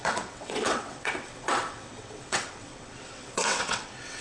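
Chunks of raw onion and carrot dropped and pushed into a disposable aluminium foil roasting pan: a string of about six separate knocks and crinkly clatters on the thin foil, the loudest about three and a half seconds in.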